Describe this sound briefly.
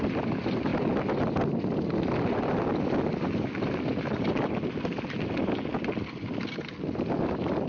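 Loud, steady rush of wind on the microphone mixed with a bicycle's tyres rolling over a trail thick with dry fallen leaves.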